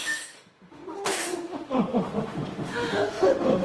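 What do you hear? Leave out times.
Glass smashing.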